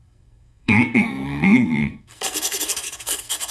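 Pencil scribbling on paper: quick, irregular scratching strokes that begin about two seconds in. Just before them comes a brief wordless voice sound that rises and falls in pitch.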